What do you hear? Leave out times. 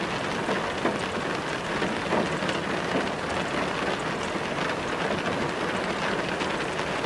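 Steady rain falling: an even hiss with many small drop ticks.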